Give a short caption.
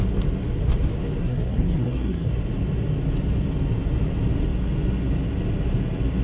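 Car driving on a snow-covered road, heard from inside the cabin: a steady low rumble of engine and tyres.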